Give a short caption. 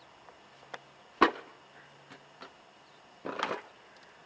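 Scattered sharp knocks over a quiet background.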